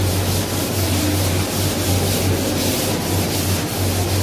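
Felt chalkboard duster rubbing across a chalkboard, wiping chalk writing off in repeated strokes, over a steady low hum. A sharp click comes near the end.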